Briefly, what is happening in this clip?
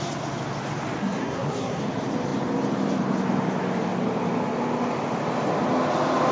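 Highway traffic noise.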